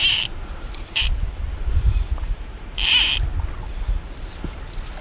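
Three short, high buzzy calls from a small creature: one about half a second long, a brief one a second later, and another half-second call about two and a half seconds in. Under them is a low rumble of wind on the microphone.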